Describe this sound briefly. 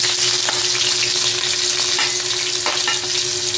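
Chopped garlic and sliced red onion sizzling steadily in hot oil in a metal wok, with a few sharp clicks of a metal spatula against the pan.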